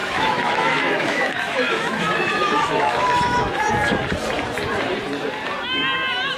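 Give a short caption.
Pitchside sound at a football match: players shouting and calling to one another over spectators' chatter, many voices overlapping.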